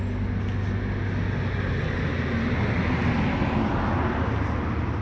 Sound effects > Vehicles
Car 2025-10-27 klo 20.13.01
Car, Field-recording, Finland